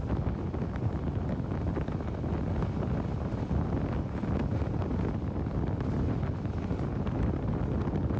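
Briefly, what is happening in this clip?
Steady rumble and rush of the Mutiara Selatan passenger train running at speed, heard from aboard, with wind buffeting the microphone.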